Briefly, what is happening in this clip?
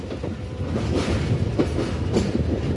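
Train running, a steady rumble with the clickety-clack of wheels over rail joints.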